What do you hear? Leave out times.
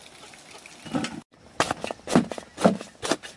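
Chopping on a wooden surface: a few scattered knocks.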